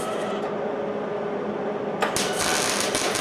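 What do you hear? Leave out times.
MIG welder tack welding sheet-metal rust repair panels in place.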